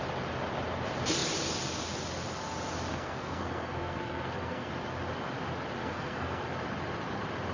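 A Northern multiple-unit train with a low steady hum. About a second in, a sudden loud hiss of released compressed air lasts around two seconds, typical of a train's air brakes.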